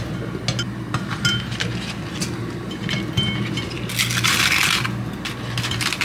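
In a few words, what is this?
vacuum cleaner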